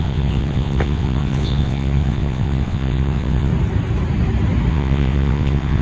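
Steady rumble of road traffic, with a single sharp click about half a second in.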